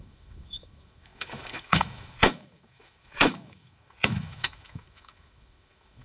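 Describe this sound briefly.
Shotgun shots fired at birds flying overhead.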